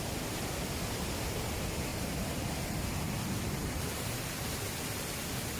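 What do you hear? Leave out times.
Waterfall and rapids: water pouring over rock ledges and rushing through a rocky stream, a steady, even rush.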